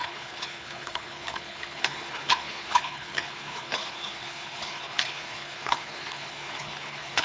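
A child's shoes landing on metal-capped playground stepping posts: light clinking taps, roughly two a second, some with a brief ring.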